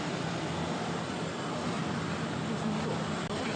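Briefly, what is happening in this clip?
Steady outdoor background rumble, the kind made by a passing aircraft or distant city traffic.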